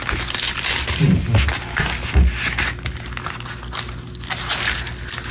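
Diamond painting canvas with its clear plastic cover film crinkling and crackling as it is handled and flattened, with irregular sharp crackles and one louder click a little over one and a half seconds in.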